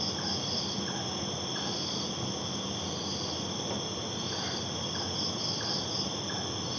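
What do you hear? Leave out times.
A night chorus of crickets: a steady high-pitched drone.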